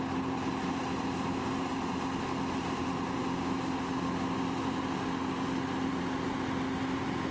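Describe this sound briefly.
Fire truck engine running steadily at speed to drive its water pump, with a hose jetting water, during a pump test.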